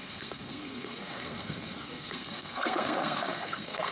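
A hooked grass carp splashing briefly at the water's surface about three seconds in, over a steady high chirring of insects.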